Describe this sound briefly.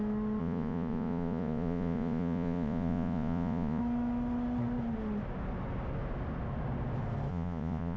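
Modified Ford race car engine heard from inside the cockpit, with road and wind noise.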